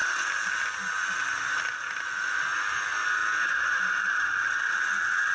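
Small go-kart engine running at high revs, a steady high-pitched drone that eases a little about a second in and builds again from about three and a half seconds.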